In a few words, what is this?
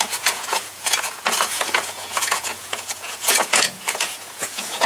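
hand tools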